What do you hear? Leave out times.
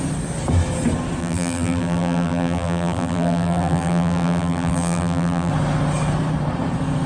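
Large Caterpillar hydraulic excavator's diesel engine running steadily as it digs.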